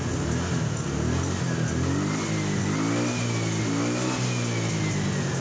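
Suzuki Spin automatic scooter's engine running, revved up twice and let back down, with a high whine rising and falling along with the revs.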